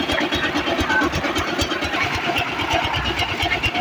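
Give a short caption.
Concrete mixer's engine running steadily with its drum turning, a fast even beat of firing strokes underneath.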